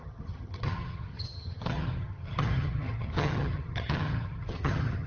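A basketball being dribbled on a hardwood court, a steady run of bounces about every three-quarters of a second, each echoing briefly. A short high squeak comes about a second in.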